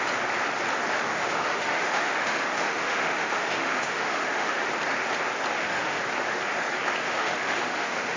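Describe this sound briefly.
A large audience applauding: dense, steady clapping that keeps up at a constant level without letting up.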